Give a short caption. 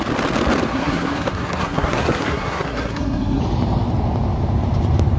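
Wind and road noise from a moving car for most of the stretch.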